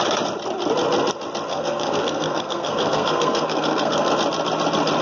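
Electric domestic sewing machine running steadily, its needle stitching a straight seam in rapid, even strokes. It gets a little quieter about a second in.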